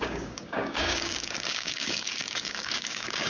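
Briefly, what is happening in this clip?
A new wheel bearing being unpacked: wrapping and cardboard crinkling, with scattered knocks and clinks as the box and part are handled.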